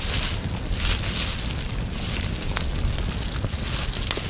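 Campfire burning with a few faint scattered crackles and one sharp loud pop about four seconds in, over a low steady rumble.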